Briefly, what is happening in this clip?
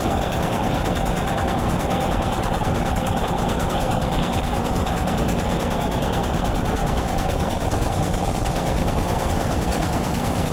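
Jetboat engine running steadily at speed, a rapid pulsing drone that holds one pitch, over the rush of the wake.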